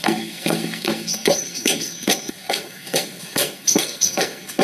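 A steady run of sharp taps or knocks, about two and a half a second, with a faint high tone heard over part of it.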